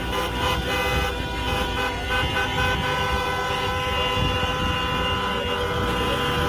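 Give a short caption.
Celebratory honking from a convoy of cars: many car horns of different pitches sounding at once and held almost without a break, over the engine and road noise of a moving car.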